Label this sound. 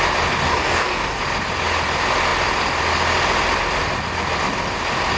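train engine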